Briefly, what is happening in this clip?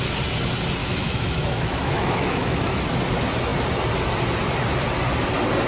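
Automatic tunnel car wash heard from inside the car.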